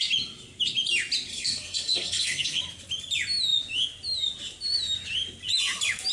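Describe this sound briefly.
Rose-ringed parakeets (ring-necked parrots) calling: many quick, overlapping chirps.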